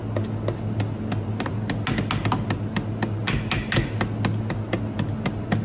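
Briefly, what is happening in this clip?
Small glass knocked against the rim of a plastic measuring jug to shake out powder, making sharp clicking taps in three clusters.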